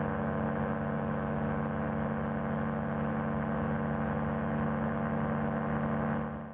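Rotax 503 two-stroke twin engine of an Excalibur light aircraft running steadily in flight. Its level dips briefly about six and a half seconds in, then comes back.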